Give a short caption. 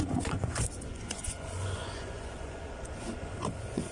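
Scattered plastic clicks, knocks and scrapes as a car's cabin air filter is worked out of its housing under the dashboard by hand.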